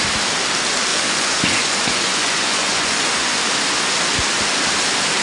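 A steady, even hiss with a few faint, soft knocks scattered through it.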